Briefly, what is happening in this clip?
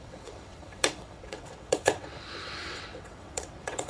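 Steel lock pick and tension wrench working the pins of a Master Lock No. 570 pin-tumbler padlock.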